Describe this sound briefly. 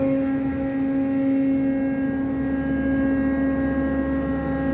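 Cargo crane machinery running with a steady hum of several fixed tones while its grab bucket works in a hold of wheat.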